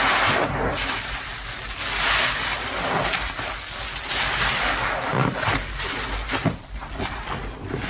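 A cleaning paste being worked by hand: irregular rubbing and squishing noises, with sharp clicks about five and six and a half seconds in.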